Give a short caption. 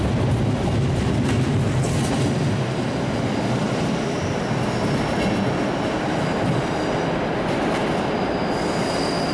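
FYRA passenger train's coaches rolling past and pulling away out of the station: a steady rumble of wheels on rail with a high, thin wheel squeal that carries on as the train draws off.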